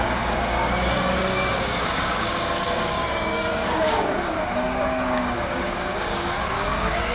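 Engine of a wheeled rotary snow blower running as the machine drives and turns, its pitch slowly rising and falling with a low rumble underneath.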